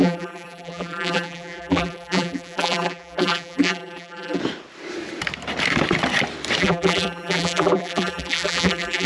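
Irregular clicks, scrapes and rattles of a screwdriver prying at a plastic push rivet on a Jeep's underbody splash shield, the handling getting busier in the last few seconds.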